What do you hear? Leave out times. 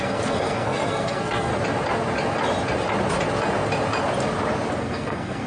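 Lathe spinning a differential gear housing while a boring bar cuts its bearing bore.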